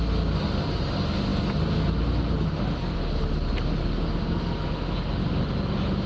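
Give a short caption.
Interior of a LiAZ-5292.65 city bus on the move: steady engine drone and road noise heard in the passenger cabin.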